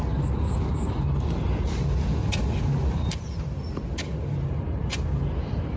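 Wind buffeting the microphone with a heavy low rumble, over a long-handled broom sweeping loose sandy soil. Four sharp clicks come about a second apart in the middle.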